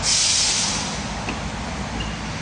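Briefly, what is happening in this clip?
Steady low traffic rumble.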